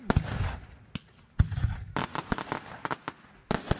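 Aerial fireworks bursting: a string of sharp bangs, some trailing off in a low rumble, with quick runs of crackling reports about two seconds in and again near the end.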